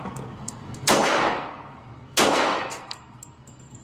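Two pistol shots from a Glock 22, about a second and a half apart, each with a sharp crack and an echoing tail.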